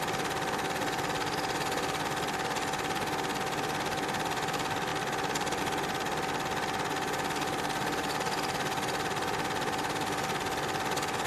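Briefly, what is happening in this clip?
Steady whirr of a cine film projector mechanism with one constant whine over it, running unchanged.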